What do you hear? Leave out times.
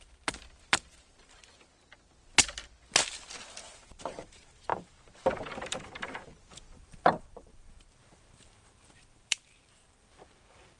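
Wood being chopped.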